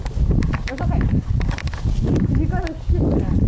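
Short wordless voice sounds, with scattered clicks over a low rumble.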